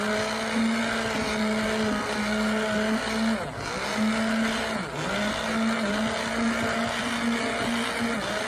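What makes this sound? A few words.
blender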